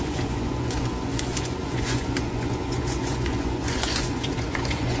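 Foil-lined snack packet crinkling as crushed graham cracker crumbs are shaken out of it onto a layer of graham crackers, heard as scattered light crackles and ticks over a steady low hum.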